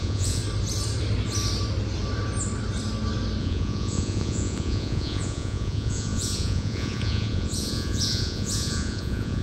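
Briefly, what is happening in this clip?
Birds chirping repeatedly over a steady low background rumble.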